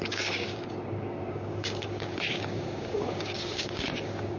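Handling noise from the recording device being moved and set in place: rustling and scraping with several sharp knocks, the loudest about four seconds in, over a steady low hum.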